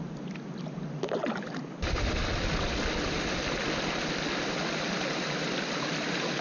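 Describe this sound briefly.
Kayaking on a river, cut together from several clips.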